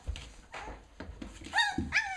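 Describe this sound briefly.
Cavalier King Charles Spaniel puppies whining and yipping.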